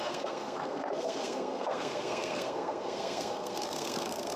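Water lapping and slapping against the hull of a plastic pedal kayak, a steady wash with a few small splashes, and a little wind.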